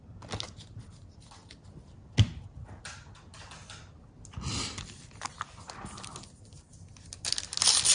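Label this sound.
card pack wrapper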